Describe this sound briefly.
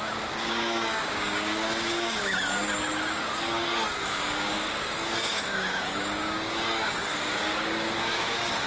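XK K130 electric RC helicopter in flight, running on a 3D-printed main gear: a steady rotor buzz and motor whine whose pitch keeps rising and falling as the throttle changes.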